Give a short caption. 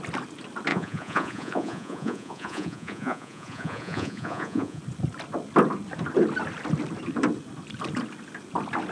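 Small boat under way on choppy lake water: water and wind noise with a steady run of irregular knocks and splashes from the hull meeting the chop.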